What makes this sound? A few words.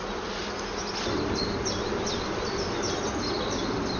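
honeybees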